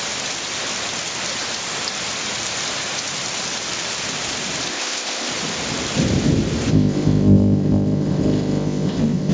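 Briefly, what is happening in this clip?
Steady heavy rain.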